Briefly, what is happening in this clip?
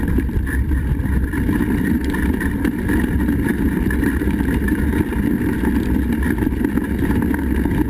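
Steady wind rumble on the camera microphone mixed with tyre and ride noise as a rider travels fast along a sandy forest trail.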